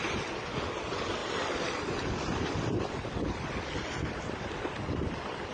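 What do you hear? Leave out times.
Sea surf breaking against a concrete shore, with gusting wind buffeting the microphone.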